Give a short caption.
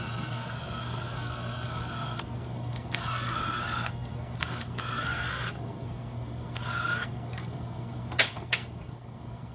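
Cordless drill with a socket spinning bolts out of a brush cutter engine, in several short runs whose motor whine rises and falls.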